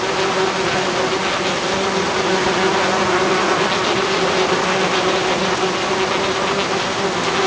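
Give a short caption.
Wasps buzzing at close range: a steady, wavering hum of several overlapping pitches.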